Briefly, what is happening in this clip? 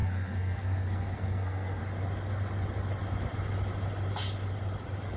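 Heavy rescue fire truck's diesel engine running steadily.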